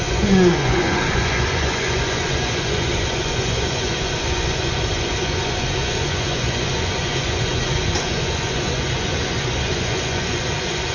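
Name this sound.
torch flame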